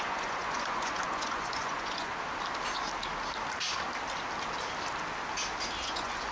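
Labrador puppy chewing and licking a raw chicken leg: scattered small wet clicks and smacks, with one sharper click about three and a half seconds in, over a steady background hiss.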